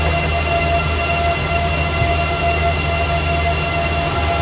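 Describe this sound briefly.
Cooling fans of several Bitmain Antminer ASIC mining rigs running together.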